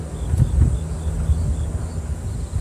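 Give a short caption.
Insects calling: a steady high shrill.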